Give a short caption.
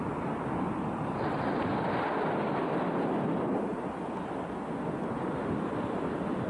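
Ocean surf washing onto the beach, with wind on the microphone.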